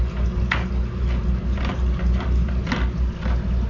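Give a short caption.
Basset hound gnawing and licking a bone, wet smacking with a few sharp clicks scattered through, over a steady low hum.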